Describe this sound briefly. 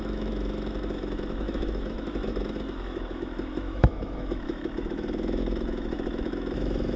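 Dirt bike engine under way on a rough dirt and gravel road, its pitch rising and falling several times as it revs and shifts, with stones clattering under the tyres.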